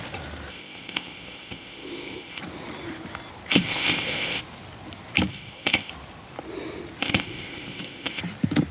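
Several sharp snips of hand pruning shears cutting woody shrub stems, spaced a second or more apart, the loudest two near the middle, with faint rustling of twigs between.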